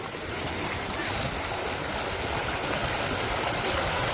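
Water pouring down a water slide and splashing around a rider as she slides down it: a steady rushing that grows a little louder in the first second.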